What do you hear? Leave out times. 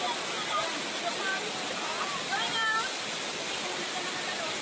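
Steady rush of a waterfall pouring into a rock plunge pool, with faint voices underneath.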